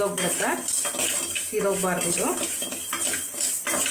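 Metal spoon stirring rice in a steel pot, scraping the bottom in repeated strokes with squeaky metal-on-metal scrapes and clinks.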